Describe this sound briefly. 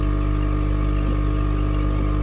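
Aquarium filter motor humming steadily: a constant low hum with a few steady higher tones.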